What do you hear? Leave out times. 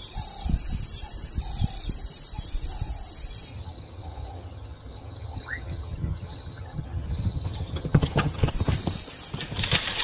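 Bush ambience: insects shrill steadily in two high, pulsing bands.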